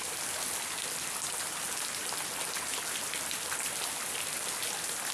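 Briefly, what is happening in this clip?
Heavy rain pouring steadily onto a hard surface, a dense hiss full of individual drop splashes.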